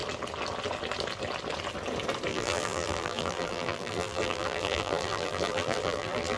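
A pot of seafood and vegetable stew bubbling steadily on the stove, a dense run of small pops and crackles from the simmering sauce.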